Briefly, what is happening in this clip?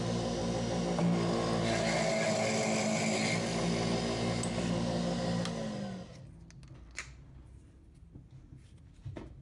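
Lathe spinning a redwood burl blank while a 19/32-inch twist drill in the tailstock bores into it.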